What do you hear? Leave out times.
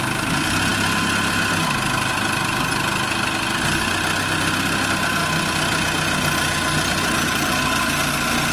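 Sellick SD-80 rough-terrain forklift's engine running steadily as it carries a log, its pitch shifting a few times as the engine speed changes.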